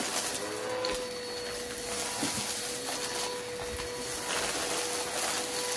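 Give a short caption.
Vacuum cleaner running steadily with a constant motor whine, with scattered small clicks and crackles throughout.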